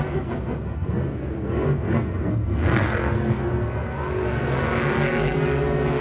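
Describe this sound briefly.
Monster truck's supercharged V8 engine revving hard.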